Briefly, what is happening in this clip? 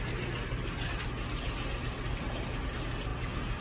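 A jet of water from a spray wand blasting the inside of a car's cabin: a steady, unbroken hiss.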